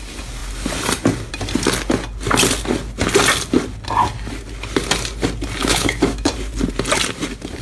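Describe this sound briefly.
Hands squeezing and pressing slime.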